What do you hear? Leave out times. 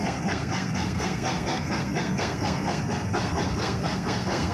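Two GWR Manor class 4-6-0 steam locomotives working hard at the head of a moving train, heard from a coach window. A quick, even beat of exhaust chuffs runs over the steady rush and clatter of the coaches on the rails.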